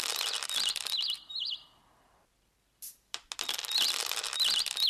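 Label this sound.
pebbles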